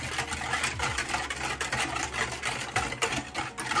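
Electric hand mixer running steadily, beating milk, egg and sugar together in a bowl, with rapid clicking of the beaters against the bowl.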